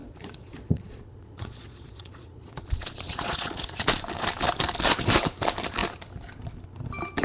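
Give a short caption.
Trading cards being handled: a string of small taps and clicks as cards are flicked through and set down.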